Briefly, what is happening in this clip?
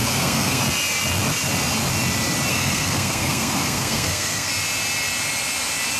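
Aftershock jet fire truck's jet engine running at high power while shooting big flames from its exhaust.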